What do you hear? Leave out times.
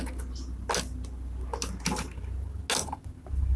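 Plastic clicks from a DX Zero-One Driver toy belt and its Zetsumerise key being handled: about a dozen sharp, separate clicks at uneven intervals.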